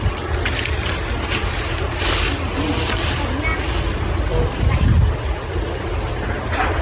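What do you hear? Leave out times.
Wind buffeting the microphone with a steady low rumble, and rustling as someone walks past close by through tall grass.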